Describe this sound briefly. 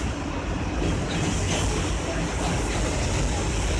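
New York City subway train running on elevated track, heard from inside at the front window: a steady loud rumble of wheels on rail with scattered clicks, as a train on the next track passes alongside.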